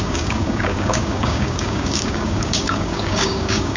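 A person biting and chewing a raw lemon wedge: faint, scattered wet mouth clicks and smacks, two a little louder a little under three seconds in.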